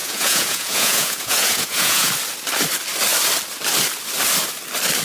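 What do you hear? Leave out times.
Footsteps walking through fallen autumn leaves.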